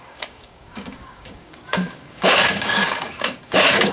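Bursts of mechanical rattling and clicking from hand work on an old Evinrude 6 hp outboard's powerhead, starting about two seconds in and coming in two loud runs about a second long.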